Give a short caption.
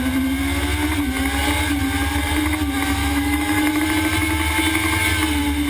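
Sport motorcycle engine heard on board at racing speed, revs rising and falling through corners and gear changes, with wind rush.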